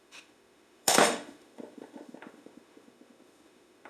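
A sharp metallic clack, then a quick run of light clicks as the steel gears inside a Land Rover LT230 transfer box are rocked back and forth by hand, the teeth knocking through their backlash on the low range. One more single click comes near the end.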